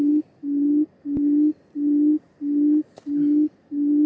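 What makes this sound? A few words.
hooting call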